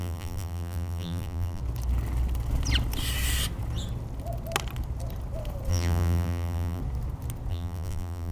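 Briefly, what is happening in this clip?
Small birds at a hanging seed feeder: scattered short chirps and several brief bursts of wing flutter as they land and take off, with a few sharp clicks.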